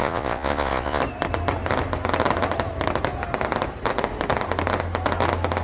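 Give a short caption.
Aerial fireworks crackling: a dense, rapid run of small cracks from crackling stars, going on without a break.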